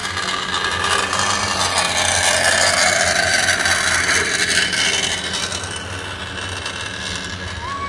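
Mechanical rushing whirr of a dog-racing lure being drawn along the track, swelling as it passes and fading away, over a steady low hum.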